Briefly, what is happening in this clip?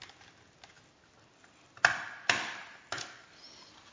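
Small clicks, taps and scrapes of a screw, a small screwdriver and the plastic underside of an HP Pavilion laptop being handled during reassembly.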